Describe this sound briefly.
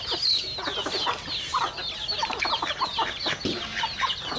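A flock of chickens clucking and chirping together in a continuous, dense chorus of short calls, with many short clicks mixed in.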